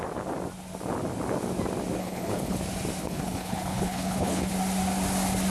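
Personal watercraft engine running steadily at high power to drive a Flyboard through its hose, a constant-pitched drone that grows gradually louder, over the rush of water jets spraying onto the water.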